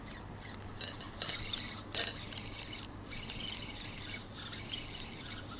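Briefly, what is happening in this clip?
Small metal objects clinking sharply with a brief bright ring.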